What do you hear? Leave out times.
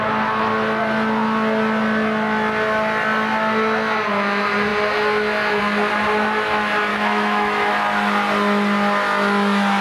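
BMW E36 sedan's engine held at steady high revs during a burnout, the rear tire spinning on the pavement.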